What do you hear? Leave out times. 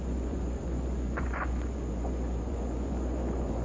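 Steady hiss and low hum of a worn VHS transfer of an old film soundtrack.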